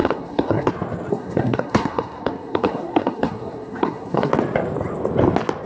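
Aerial firework shells bursting in quick succession: a dense, uneven run of sharp bangs and cracks, several a second, as multiple shells go off over the harbour at once.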